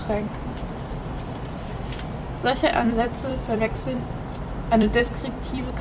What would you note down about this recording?
The reading group "Lesegruppedololn" reads texts dealing with colonialism and its consequences in public space. The places where the group reads are places of colonial heritage in Berlin. The Text from Stuart Hall „When was postcolonialism? Thinking at the border" was read on the rooftop oft he former „ Afrika Haus“ headquarters of the German Colonial Society.